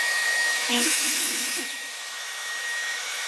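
A steady blowing hum with a faint high whine, and a brief clunk about half a second in.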